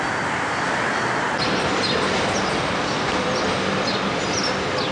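Outdoor urban background noise, a steady rushing hum. From about one and a half seconds in, small birds chirp in short, high, falling calls over a steady low hum.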